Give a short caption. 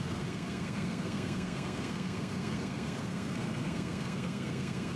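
Steady cabin noise inside a Boeing 767-300 airliner on approach to landing. The jet engines and airflow make a constant low hum over a rushing hiss, heard from a window seat beside the engine.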